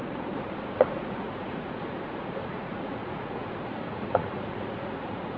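Steady hiss with two short, sharp taps, about half a second in and again some three seconds later.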